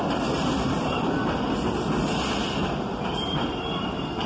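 New York City subway train of R68-family cars running along the tracks: a steady rumble of wheels on rail that slowly fades.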